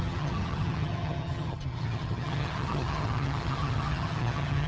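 4×4 engine revving under load during a tow recovery over rocks; the pitch rises about a second in and climbs again near the end.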